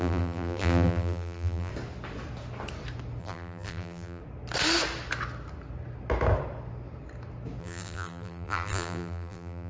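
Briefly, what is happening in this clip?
A Klein Tools hole saw and arbor being handled and taken off a cordless drill on a tabletop: a few separate sharp clicks and metallic clinks.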